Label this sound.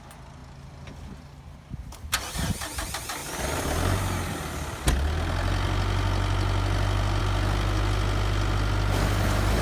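tractor engine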